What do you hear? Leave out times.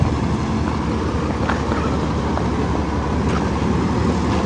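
A steady low engine rumble running without change.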